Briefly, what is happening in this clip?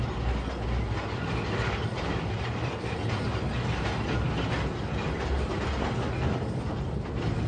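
1948 electric mine locomotive and its car running along the mine track: a steady, loud rumble with the clatter of steel wheels over the rails.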